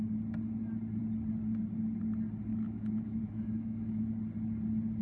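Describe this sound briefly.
Cabin noise inside a Boeing 777-300ER while it taxis, its GE90-115B engines running at idle: a steady low drone with a constant hum and no change in pitch.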